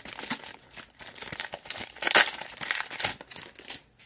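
Foil wrapper of a Kayou Naruto trading-card booster pack crinkling and tearing as hands open it, in a string of short rustles that stop about four seconds in.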